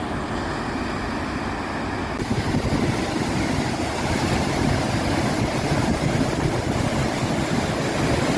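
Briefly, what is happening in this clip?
Lasifashaj River rushing through a rocky gorge in white-water rapids and falls, a steady roar of water.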